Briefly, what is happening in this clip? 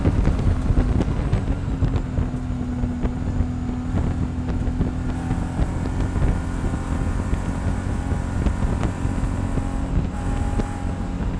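BMW SpecE46 race car's inline-six engine running hard at speed, heard from inside the stripped cockpit with heavy wind and road noise.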